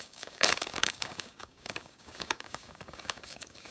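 Clear plastic packaging of a cross-stitch kit crinkling as it is handled and turned over, in irregular crackles with a louder rustle about half a second in.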